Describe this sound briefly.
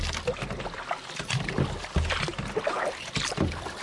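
Canoe being paddled.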